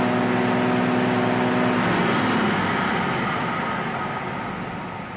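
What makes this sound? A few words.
diesel railcar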